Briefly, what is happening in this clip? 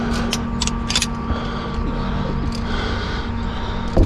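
A rock climber breathing hard in hissy breaths while climbing.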